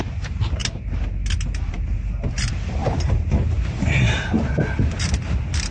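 Irregular metallic clicks and knocks from a spark plug socket, extension and wrench being worked on a spark plug deep in the engine bay, with some soft rustling of hands and sleeves.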